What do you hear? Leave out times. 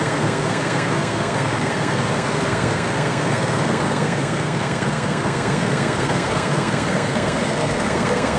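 Several small stationary diesel engines running together, each driving a forage chopper, with a steady mechanical din as green grass is fed in and shredded.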